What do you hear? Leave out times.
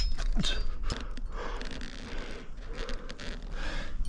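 A rock climber breathing hard in uneven swells as he works through a strenuous crux, with light clinks and scrapes of the climbing gear on his harness. Wind rumbles on the microphone underneath.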